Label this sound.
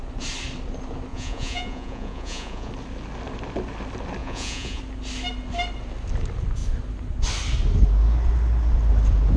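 truck engine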